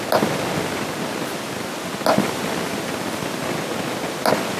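Three computer mouse clicks about two seconds apart, each a sharp press followed at once by a softer release, over faint room hiss.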